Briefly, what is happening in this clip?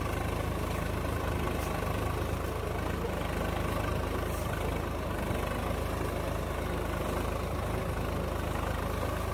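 Swaraj 855 FE tractor's three-cylinder diesel engine running steadily under load while pulling a disc plough through the soil.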